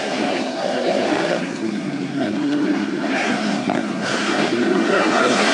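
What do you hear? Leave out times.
Several dirt-bike engines revving hard in a race. Their overlapping notes rise and fall with the throttle and gear changes as the bikes pass.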